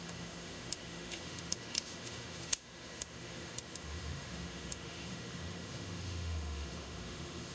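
Hands working in a car's wiring harness: scattered sharp clicks and light plastic rattles, with the sharpest click a little past two seconds in. A steady low hum runs underneath, and a low handling rumble comes up in the second half.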